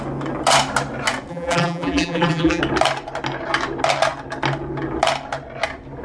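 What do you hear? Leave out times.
Glass marbles rolling and clattering down a HABA beechwood marble run.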